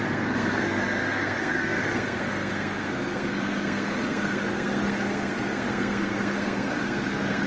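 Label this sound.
generator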